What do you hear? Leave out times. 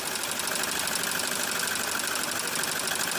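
Melco multi-needle embroidery machine stitching into a webbing strap, its needle running at a fast, steady, even rhythm.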